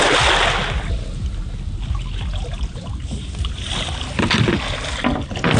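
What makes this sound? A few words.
cast net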